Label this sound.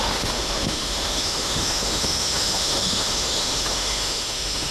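jungle ambience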